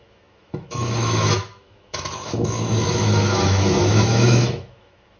Recorded during inhouse construction work with H2N, no editing.
banging, construction, drilling, hammering, power-tools